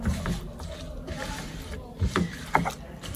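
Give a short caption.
A wooden spatula stirs sliced raw snake gourd and onion in a non-stick wok. The pieces shuffle against each other, with irregular light knocks of the spatula against the pan.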